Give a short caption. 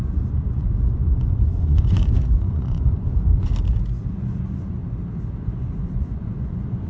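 Steady low rumble of a car driving, road and engine noise heard inside the cabin, with a few faint clicks.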